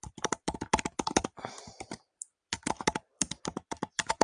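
Typing on a computer keyboard: a quick, irregular run of key clicks, with a short pause about two seconds in.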